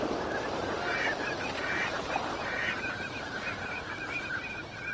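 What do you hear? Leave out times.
A large flock of wild ducks and other waterfowl calling at once, a dense overlapping chatter of quacks and honk-like calls.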